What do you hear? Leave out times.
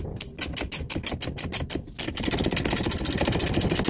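Ratcheting wrench on a coil-spring compressor's nut, clicking rapidly and evenly as the compressor is unwound to release the rear coil spring.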